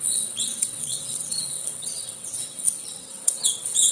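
Newly hatching chick peeping from inside its partly broken shell: a rapid series of short, high peeps, each falling in pitch. Faint small clicks of the shell being picked away with a pointed tool come between the peeps.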